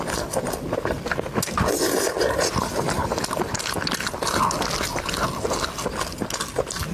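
Close-miked chewing of soft braised meat: a dense run of quick, irregular wet mouth clicks and lip smacks.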